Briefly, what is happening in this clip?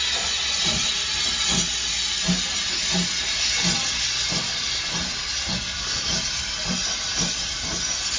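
W.G. Bagnall 0-4-0 saddle tank steam locomotive.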